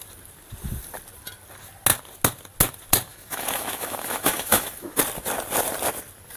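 Hands working in dry soil, compost and leaf litter: about seven sharp cracks and snaps in quick succession, then steady rustling and crackling of the dry material being handled.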